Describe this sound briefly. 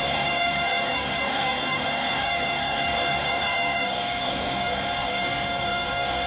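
Steady electrical hum with a buzz of many high overtones, unchanging in pitch.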